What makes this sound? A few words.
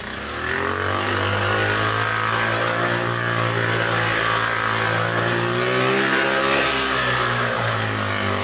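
ATV engine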